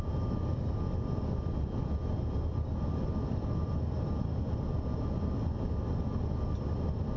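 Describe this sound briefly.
Cabin noise inside a Bombardier CRJ-900 regional jet on approach: a steady rush of airflow and the drone of its rear-mounted turbofan engines, with a thin, steady whine on top.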